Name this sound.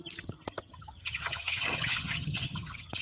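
water splashing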